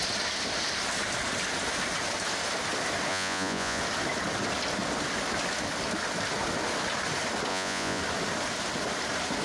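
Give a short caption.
Heavy hail mixed with rain pelting down on foliage and the ground, a loud, steady, dense clatter that does not let up.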